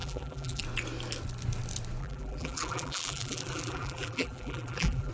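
A person eating: quiet chewing with a few short crunches, the loudest about three seconds in, over a faint steady low hum.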